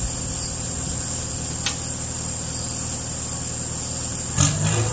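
Mustang 940 skid loader's turbocharged Yanmar 4TNE84 four-cylinder diesel running steadily at low speed. About four and a half seconds in there is a clunk and the engine grows louder.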